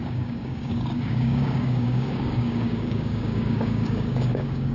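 Toyota 4Runner SUV engine running steadily at crawling speed on a rocky dirt trail, a low even hum. A few short sharp clicks come near the end.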